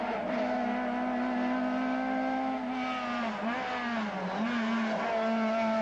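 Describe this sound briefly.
Rally car engine running hard at high revs as the car drives a tarmac stage towards the camera.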